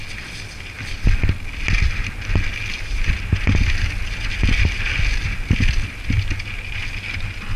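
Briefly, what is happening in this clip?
Specialized Stumpjumper mountain bike rolling over a loose gravel trail: tyres crunching over stones with a low rumble, and many sharp knocks and rattles from the bike over the bumps, busiest in two rough stretches.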